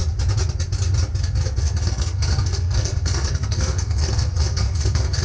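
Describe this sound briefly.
Big-block Chevrolet V8 in a drag-race Camaro, heard from inside the cabin.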